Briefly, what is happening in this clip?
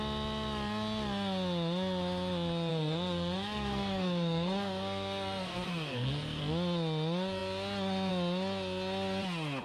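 Two-stroke chainsaw running at full throttle while cutting into a tree trunk.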